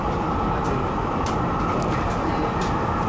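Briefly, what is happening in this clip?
Stockholm metro train running, heard from inside the carriage: a steady rumble of wheels on the track with a faint steady whine, and a few brief high-pitched sounds above it.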